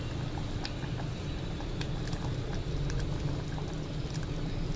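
Drumstick kuzhambu (tamarind curry) bubbling at a boil in an aluminium pot, with a few faint clicks of a slotted steel ladle. A steady low hum runs underneath.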